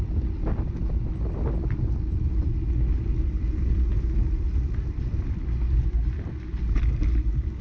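Steady low rumble of wind and rolling noise on a moving camera's microphone, with a few faint clicks and knocks over it.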